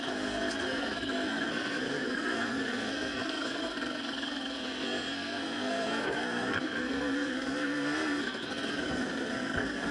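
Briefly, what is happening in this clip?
Dirt bike engine running under way on a rough trail, its pitch rising and falling with the throttle, heard from on the bike.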